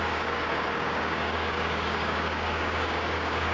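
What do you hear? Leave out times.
Cummins diesel engine in a Ford Dentside truck running steadily at low revs, a deep even engine note that holds without revving up or down.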